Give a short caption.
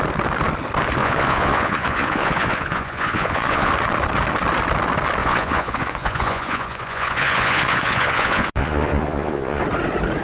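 Wind rushing and buffeting over the microphone of a moving vehicle, rising and falling in gusts over a low rumble of road and engine noise.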